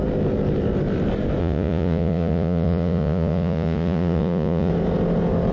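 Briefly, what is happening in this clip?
Engine of a vehicle lapping a race track at speed, its pitch rising and falling with throttle and gear changes over steady wind and road noise.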